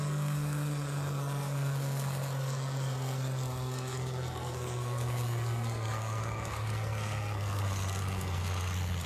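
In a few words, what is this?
pulling engine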